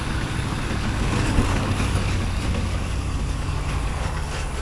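Motor vehicle driving, a steady low rumble of engine and road noise.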